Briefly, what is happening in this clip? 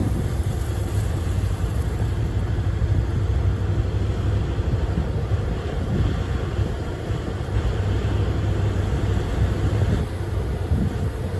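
Diesel engines of a Gleaner combine and a tractor pulling a grain cart running steadily side by side as the combine unloads wheat on the go, with wind rumbling on the microphone.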